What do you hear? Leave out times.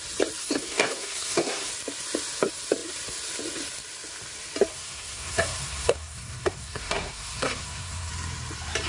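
Chopped shallots, garlic, ginger and green chillies sizzling in hot oil in a metal pot, with a metal spoon scraping and clinking against the pot in irregular strokes as they are stirred.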